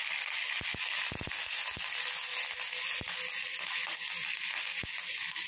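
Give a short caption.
Phodni of green chillies, garlic and curry leaves sizzling in hot oil with mustard seeds and cumin, stirred with a wooden spatula.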